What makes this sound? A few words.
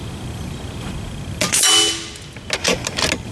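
air rifle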